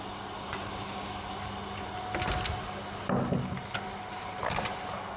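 A loud, sharp knock about three seconds in, with softer thumps and rustles just before and after it, over a steady low hum.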